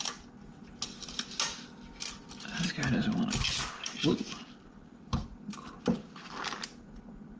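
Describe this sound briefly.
Light metallic clicks and knocks from a metal hard-drive tray and an external drive enclosure being handled and fitted together, in an irregular run of small taps.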